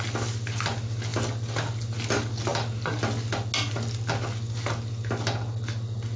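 Wooden spatula stirring cauliflower florets in turmeric-and-salt water in a metal kadai, with repeated wet scrapes and knocks against the pan and one sharper knock near the middle, over a steady low hum.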